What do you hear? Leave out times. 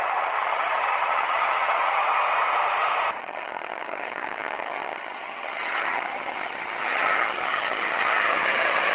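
Fixed-wing aircraft engines running loud and steady as a plane moves near the runway.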